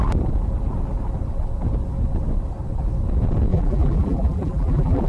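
Strong wind howling across a boat's foredeck and buffeting the microphone: a loud, low, uneven rushing.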